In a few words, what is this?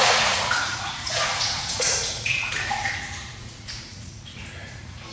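water splashing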